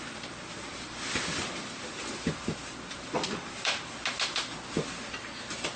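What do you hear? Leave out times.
Scattered sharp clicks and knocks over soft rustling, the sounds of things being handled.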